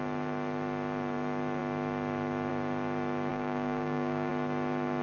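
Steady electrical mains hum on a VHS tape's audio track: a low, even buzz with a dense stack of overtones, unchanging throughout.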